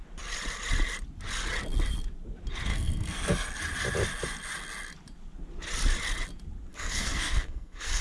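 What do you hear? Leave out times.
Fishing reel being wound in to bring in a hooked fish, a whirring of the reel's gears in repeated spells broken by short pauses.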